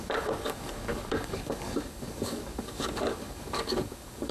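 Light, irregular clicks, taps and rubbing as hands handle small plastic screw terminal blocks against a plywood board, with a sharper click near the end.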